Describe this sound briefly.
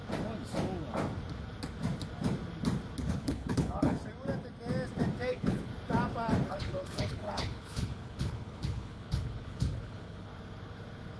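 Steady hum of an idling engine running throughout.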